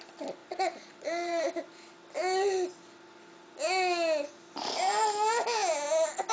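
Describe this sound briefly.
A baby laughing and squealing in a run of high-pitched bursts that rise and fall in pitch, with short pauses between them.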